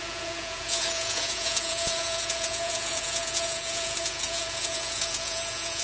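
Stick (shielded metal arc) welding: the arc strikes about half a second in and then crackles and spits steadily as the electrode burns onto the steel. A steady high whine runs underneath throughout.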